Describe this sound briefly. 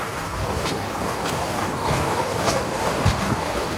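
Water rushing and splashing along a sailboat's hull as it moves under sail, with wind buffeting the microphone.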